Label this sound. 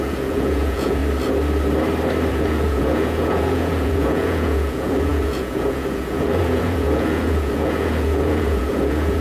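car engine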